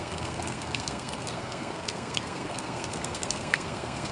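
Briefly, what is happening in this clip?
Rain falling on plant leaves: a steady patter, with many sharp single drop hits standing out from it.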